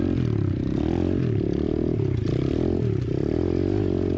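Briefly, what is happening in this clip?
Apollo RFZ 125cc pit bike's single-cylinder four-stroke engine running at low speed, its pitch rising and falling with the throttle over rough ground. Scattered clattering knocks come from the bike jolting over rocks.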